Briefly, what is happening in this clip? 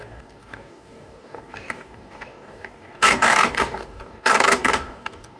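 Mechanical timer dial on a Hoover 7.5 kg top-loading washing machine being turned by hand, clicking in several short runs with pauses between.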